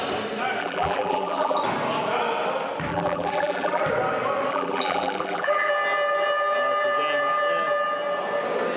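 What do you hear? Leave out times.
Basketball bouncing on a wooden gym floor amid indistinct players' and onlookers' voices echoing in a large hall.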